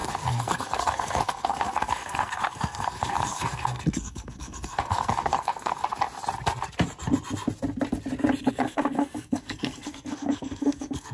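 Fast, aggressive ASMR scratching and tapping close to the microphone, a dense run of quick scratches and taps. About two-thirds of the way through, it turns to rapid tapping with a lower ring under it.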